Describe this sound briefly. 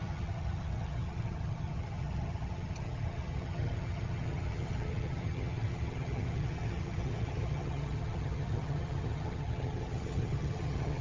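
MAN TGS 26.460 truck's six-cylinder diesel engine idling steadily, heard from inside the cab as an even low rumble.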